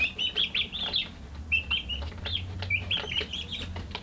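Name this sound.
chicken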